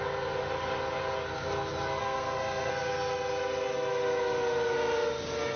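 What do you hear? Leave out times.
Diesel freight locomotive's multi-chime air horn sounding one long continuous chord over the rumble of the engine as the train approaches and passes.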